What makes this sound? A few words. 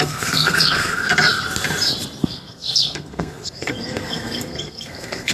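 bird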